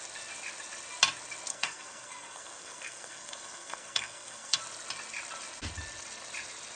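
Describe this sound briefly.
Onion masala simmering and bubbling in a pot.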